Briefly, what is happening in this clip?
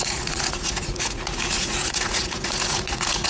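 A large sheet of origami paper crinkling and rustling as fingers press and fold it into an open sink, with many small irregular crackles.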